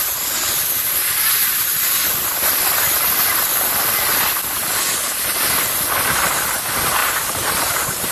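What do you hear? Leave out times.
Bale wrapper turning a round bale and stretching plastic wrap film around it: a steady hiss.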